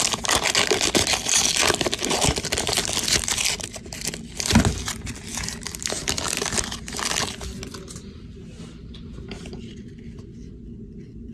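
Wrapper of a baseball card pack being torn open and crinkled by hand, for about eight seconds. It then goes quiet apart from a faint low hum and a few light clicks as the cards are handled.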